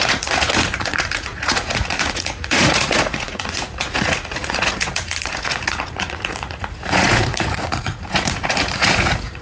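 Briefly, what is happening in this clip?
Plastic candy wrappers crinkling and rustling as hands squeeze, handle and tear open candy packets, in dense irregular crackles.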